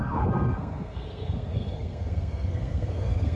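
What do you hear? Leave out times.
An emergency-vehicle siren wails.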